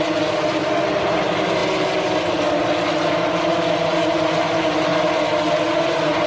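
Several FIA Formula 3 cars' naturally aspirated 3.4-litre V6 engines at high revs as the cars pass one after another out of a corner. Their overlapping engine notes make a loud, unbroken drone whose pitches slowly shift.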